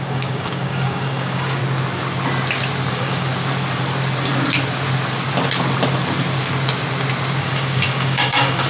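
Onion pakodas sizzling and bubbling steadily in hot oil during their second, high-flame deep fry, which crisps them. A few light clicks and a sharper double knock near the end.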